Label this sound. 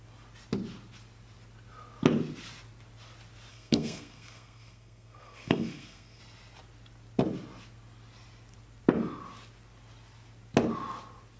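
dumbbell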